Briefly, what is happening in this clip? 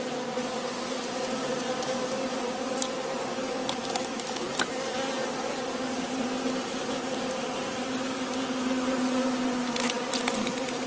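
A honey bee colony buzzing in an open hive: a steady, even hum.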